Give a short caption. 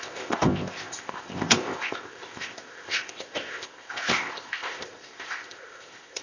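Footsteps and handling noise of a person moving fast through a bare room with a debris-strewn floor: irregular knocks, scuffs and clicks.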